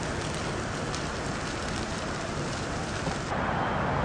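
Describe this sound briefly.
Steady road traffic noise.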